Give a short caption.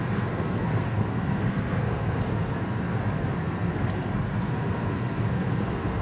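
Steady engine and road noise inside a moving car's cabin.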